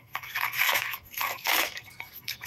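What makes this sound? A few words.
packaging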